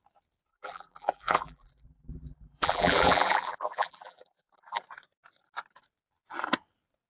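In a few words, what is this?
water balloon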